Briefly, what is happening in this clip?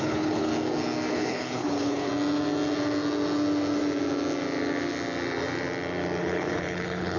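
Several motorcycle engines running and revving, their pitch gliding slowly up and down as the bikes ride past.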